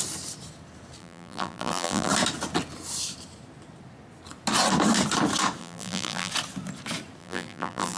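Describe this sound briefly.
Sliding paper trimmer cutting cardstock.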